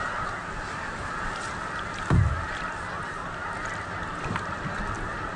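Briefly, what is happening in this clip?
A large flock of Canada geese honking without a break, many calls overlapping.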